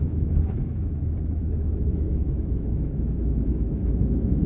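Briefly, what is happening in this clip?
Cabin noise of a Boeing 767-400ER on its landing rollout.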